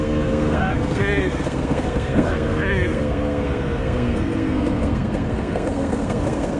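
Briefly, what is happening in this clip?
Dirt bike engine running on the move, its pitch rising and falling through throttle changes, with several short sharp revs, over a low rumble of wind on the microphone.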